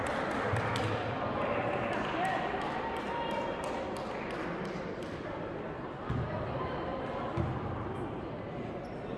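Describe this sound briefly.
Basketball bouncing on a gym floor during play.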